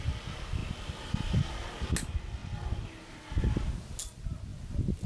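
Hands and a small hand tool working at the rim of a rubber car tyre, with low, irregular rustling and handling noise. A sharp click comes a little over one and a half seconds in, and a lesser one about two seconds later.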